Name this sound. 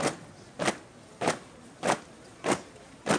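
marching footsteps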